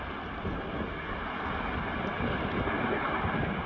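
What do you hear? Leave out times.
Strong wind buffeting the microphone: a steady, low rumble that swells with the gusts.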